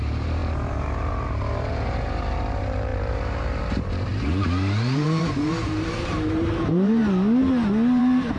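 Yamaha YXZ1000 buggy's three-cylinder engine running low, then revving up about three and a half seconds in, its pitch rising and falling with the throttle for several seconds before dropping back down near the end.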